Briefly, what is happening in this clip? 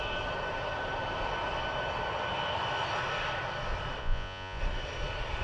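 Boeing C-17A Globemaster III's four Pratt & Whitney F117 turbofans running at taxi power as the aircraft taxis: a steady, loud jet whine with a few held high tones over a low rumble.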